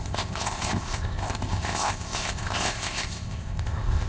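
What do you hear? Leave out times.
A few sharp knocks of cardboard boxes being handled.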